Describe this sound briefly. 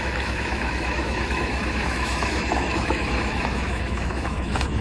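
Diesel engine of a Dongfeng tractor-trailer cement tanker running as the truck moves slowly along a rough dirt road.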